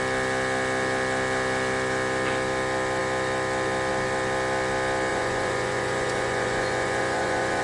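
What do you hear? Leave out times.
OM-518Plus LCD separator machine running steadily during automatic wire separation, a constant mechanical hum made of many fixed tones.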